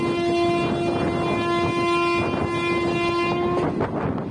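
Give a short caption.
Locomotive horn sounding one long blast.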